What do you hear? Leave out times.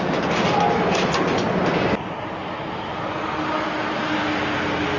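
Truck assembly-line din: a dense wash of machinery noise full of rapid clicks and clanks.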